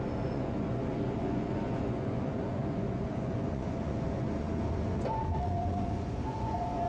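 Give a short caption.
Steady hum and rumble inside an MTR M-Train car.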